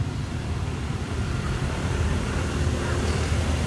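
Steady low rumble of a motor vehicle engine, growing a little louder toward the end.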